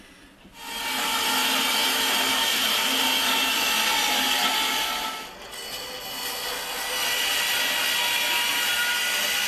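Bandsaw cutting through a wooden block. The cut starts about a second in, eases off briefly around the middle, then runs again until it stops near the end.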